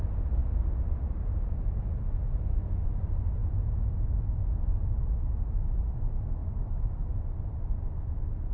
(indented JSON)
{
  "title": "Crossland Rd, Reading, UK - Reading Quaker Meeting House Graveyard",
  "date": "2017-11-08 12:40:00",
  "description": "A ten minute meditation in the graveyard behind the Quaker Meeting House in Reading. (Sennheiser 8020s spaced pair with SD MixPre6)",
  "latitude": "51.45",
  "longitude": "-0.97",
  "altitude": "44",
  "timezone": "Europe/London"
}